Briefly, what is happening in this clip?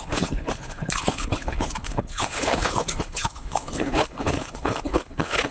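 Close-up crunching and chewing of a crumbly food, with a metal spoon scraping and scooping through it in the bowl: a dense, continuous run of small crunches and scrapes.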